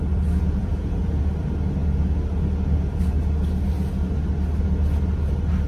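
A steady low hum with faint fabric rustles as a shirt is knotted at the waist.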